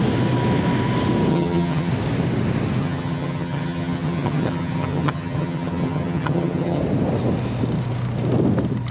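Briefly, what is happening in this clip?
Jeep Wrangler engine idling steadily, with spells of hiss from a hand-pumped foam sprayer misting cleaner onto the body.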